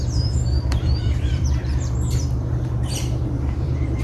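Small birds chirping: many short, high chirps that slide downward in pitch, several a second, over a steady low rumble, with one faint click about a second in.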